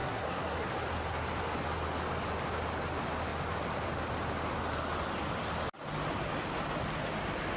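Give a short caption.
Shallow river running over stones: a steady rush of flowing water.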